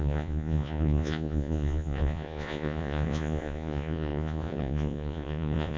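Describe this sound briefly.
A car driving through shallow, muddy flowing water, heard from inside the cabin: a steady engine and tyre rumble with water sloshing under the car and scattered knocks against the body.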